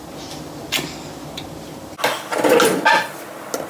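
Kitchen utensils and packaging being handled: a few light clicks, then a louder clatter of knocks about two to three seconds in, with a short ring like a metal fork against a dish.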